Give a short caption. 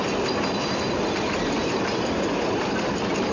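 Narrow-gauge wooden passenger carriages rolling past at close range, their wheels rumbling and clattering along the rails.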